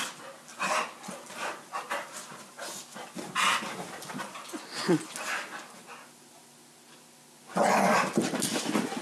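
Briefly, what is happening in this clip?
Two pit bulls play-fighting, with hard panting and scuffling in irregular short bursts.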